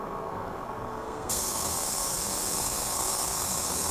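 Compressed air hissing out of a gravity-feed airbrush with its trigger pulled back, fed from a tank-type hobby compressor. The hiss starts suddenly about one and a half seconds in and gets louder again near the end as the trigger is opened wide.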